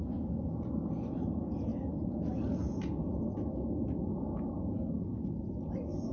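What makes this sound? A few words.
rumble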